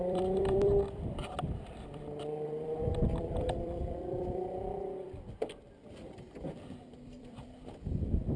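A car engine accelerating twice, each time rising steadily in pitch for two to three seconds. Knocks and rustling near the end as someone climbs into a car seat.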